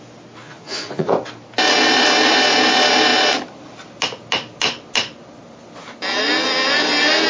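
A small electric motor on a milling machine runs twice: for about a second and a half, stopping abruptly, then again from near the end. Between the two runs are light clicks and a sharp knock of steel tools on the vise, then four quick sharp clicks.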